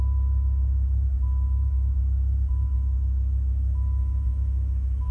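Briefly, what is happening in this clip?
2001 Dodge Viper GTS ACR's 8.0-litre V10 idling with a steady, deep rumble.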